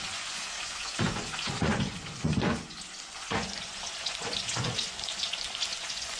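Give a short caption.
Chopped onion and sweet pepper sizzling in a frying pan, a steady hiss.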